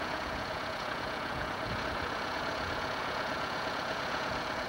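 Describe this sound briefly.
Vintage tractor engine idling steadily under a hiss of old tape sound.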